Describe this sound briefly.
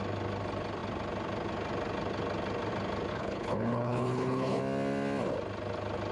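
Thumper Max Dual MkII portable air compressor starting up and running steadily, pumping up a 4x4 tyre let down to 15 psi.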